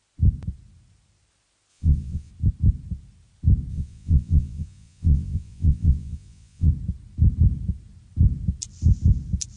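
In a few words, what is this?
music soundtrack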